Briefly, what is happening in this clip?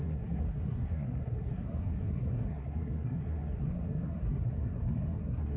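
Steady low rumble of a moving road vehicle, its engine and tyres on the road heard from inside the cabin.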